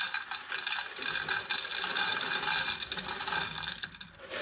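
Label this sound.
metal objects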